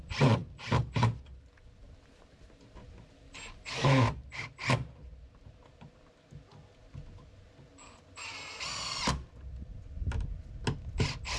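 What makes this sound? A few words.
cordless drill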